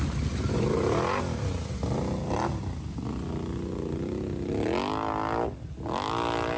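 Can-Am ATV engine revving as it drives through deep muddy water, the pitch rising and falling and climbing steeply twice near the end, with mud and water splashing around the wheels.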